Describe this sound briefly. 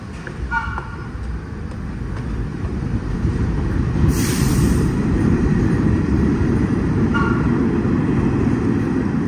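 Vintage R1/9 subway cars running through an underground station.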